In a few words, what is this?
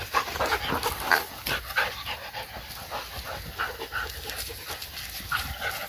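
dog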